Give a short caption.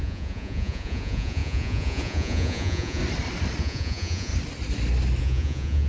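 Wind buffeting the phone's microphone outdoors in rainy weather.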